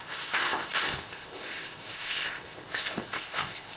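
A sheet of paper rustling and crinkling as hands handle and press it flat, in a string of irregular crackles.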